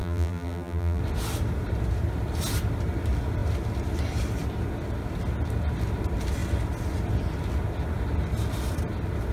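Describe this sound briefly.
Steady low rumble of room noise, with a few brief soft rustles.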